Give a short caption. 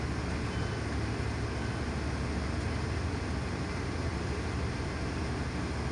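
Steady low rumble of a 1978 Hawker Siddeley Canada bilevel commuter coach rolling along the track, heard from inside the car.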